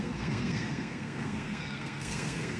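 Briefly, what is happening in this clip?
Automatic cable tray loading, clamping and welding machine running: steady industrial machine noise.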